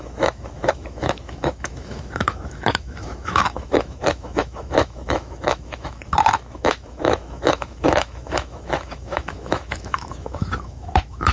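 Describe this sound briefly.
A person biting and chewing dry chalk, close-miked.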